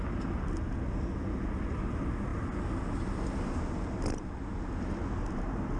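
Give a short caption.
Steady wind rumble on the microphone and tyre-on-tarmac road noise from a bicycle riding along a road, with a few short clicks or rattles.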